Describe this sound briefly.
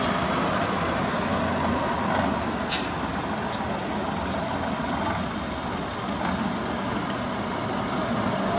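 A convoy of garbage trucks drives past one after another, their engines and tyres making a steady noise that swells as each truck comes closest.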